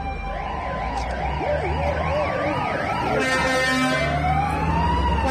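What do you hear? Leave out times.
Several fire engine sirens sounding together: a two-tone hi-lo siren alternating steadily, overlaid with rapid warbling yelps and slower rising-and-falling wails.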